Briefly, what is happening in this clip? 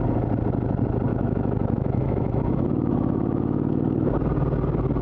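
Sport motorcycle's engine running at low road speed, heard close up from the bike.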